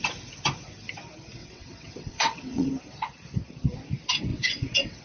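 Scattered sharp light clicks and taps, the loudest about two and a half seconds in, with a quicker run of them near the end and a few soft low thumps between.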